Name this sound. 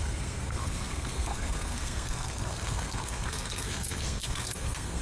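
water splash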